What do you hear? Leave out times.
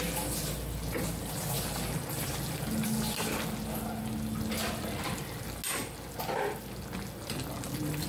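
Meat and vegetables sizzling in a frying pan on a gas burner while a metal ladle stirs them, with irregular scrapes and clinks of the ladle against the pan.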